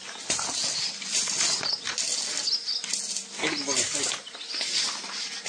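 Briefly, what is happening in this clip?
Polythene greenhouse sheet rustling as it is handled, with scattered small clicks.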